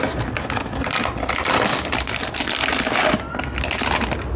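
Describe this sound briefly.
Packaging being handled.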